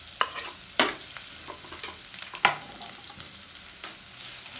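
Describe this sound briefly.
Crushed garlic sizzling in hot oil in a nonstick pan, with a few sharp knife taps as the last of it is scraped in off a wooden chopping board.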